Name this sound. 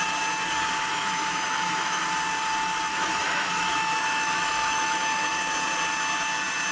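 paint sprayer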